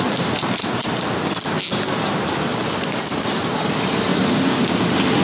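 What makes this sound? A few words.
squirrel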